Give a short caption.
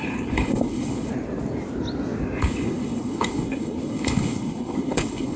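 Mattock blade chopping into soil, short crunchy strikes at an uneven pace, about seven in all.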